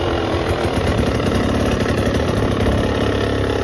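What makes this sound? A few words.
dirt bike engine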